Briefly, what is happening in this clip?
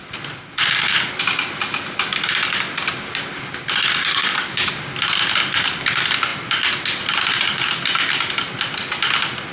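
Typing on a computer keyboard.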